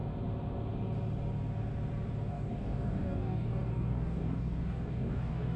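Steady drone of farm machinery at work: a tractor's engine heard from inside its cab, with a Claas 820 forage harvester running alongside as it chops corn for silage.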